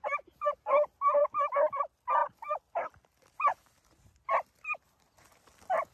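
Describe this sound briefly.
Beagles barking on a rabbit track.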